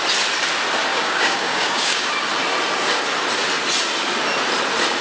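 Automatic detergent packaging line running: a steady, loud mechanical clatter, with a short hiss three times, about two seconds apart.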